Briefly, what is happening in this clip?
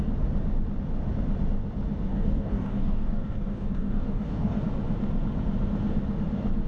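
Steady in-cab drive noise of a truck cruising at highway speed: a constant low engine drone mixed with tyre and road rumble.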